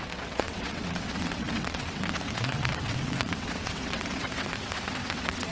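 Steady rain, with many separate drops ticking sharply close to the microphone, one louder tick about half a second in.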